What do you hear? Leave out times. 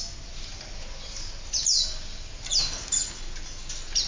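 Caged lovebirds chirping: short, high-pitched chirps repeated irregularly, with scattered sharp clicks.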